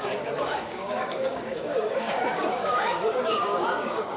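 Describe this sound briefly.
Indistinct chatter of several voices talking and calling over one another.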